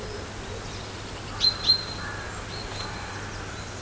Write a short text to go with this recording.
This recording was made using a Zoom H4N. The recorder was positioned on the jetty of the lake at Embercombe. Embercombe is one of the core rewilding sites in Devon Wildland, as well managing the land for nature it is a retreat centre. This recording is part of a series of recordings that will be taken across the landscape, Devon Wildland, to highlight the soundscape that wildlife experience and highlight any potential soundscape barriers that may effect connectivity for wildlife.